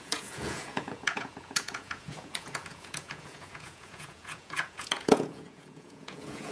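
Small clicks and ticks of a screwdriver backing out the small Phillips screws of an aircraft fuel-used quantity indicator's case, with a sharper knock a little before five and a half seconds in and soft rubbing as the cylindrical case is handled near the end.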